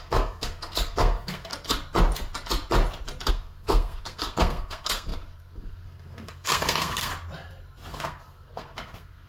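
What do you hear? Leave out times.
Carpet knee kicker being bumped again and again, a quick series of thuds and knocks, hooking the carpet onto the tack strip pins along the wall.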